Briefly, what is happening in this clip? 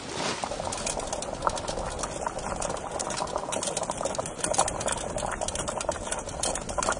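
Water at a rolling boil in a steel pot hung over a campfire, bubbling and spitting, with small crackles from the burning wood.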